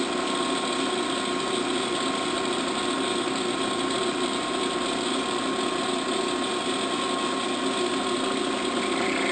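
Clausing Kondia CNC vertical knee mill running: a steady mechanical whir with a constant hum in it, unchanging throughout.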